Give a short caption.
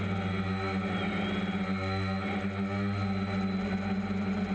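DJI Phantom quadcopter's motors and propellers buzzing steadily in flight, heard loud and close from the GoPro mounted on its frame. The pitch of the hum wavers and bends as the drone manoeuvres.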